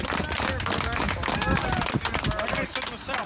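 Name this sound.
speech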